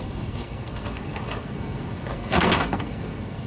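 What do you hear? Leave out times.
Scattered clicks and knocks of car parts and tools being handled during reassembly of the radiator fan.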